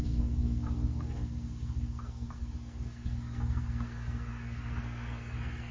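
Steady low mechanical or electrical hum made of several fixed tones, with a faint hiss that grows louder about four seconds in and a few faint ticks.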